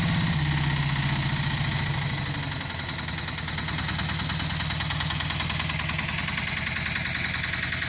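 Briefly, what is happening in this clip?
Goldoni motoagricola's engine running steadily while working.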